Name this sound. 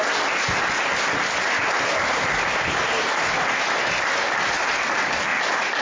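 applause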